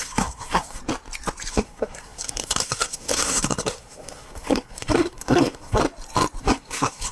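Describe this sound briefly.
Shaved (foam) ice in a thin ice shell being bitten and chewed: a dense run of crackly crunches.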